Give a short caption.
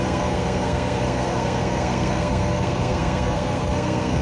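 Motorboat engine running at speed, with water rushing in the wake, loud and steady.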